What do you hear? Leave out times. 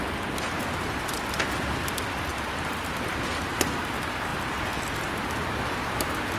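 Small open fire burning.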